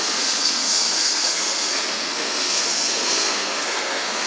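Jet engines running at steady power, a loud roar with a high whine on top that swells and eases a little: the twin turbofans of a Learjet 60.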